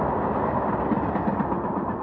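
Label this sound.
rumble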